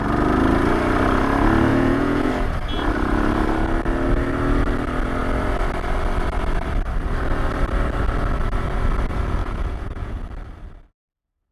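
Yamaha R15 single-cylinder motorcycle riding at speed, wind rushing over the camera microphone with the engine note rising a few times early on. The sound fades out about ten and a half seconds in.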